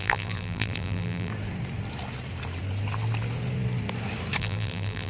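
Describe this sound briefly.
Hand patting and smoothing wet mud around the rim of a buried clay jar: faint wet squelches and slaps with a few sharp clicks, over a low steady hum.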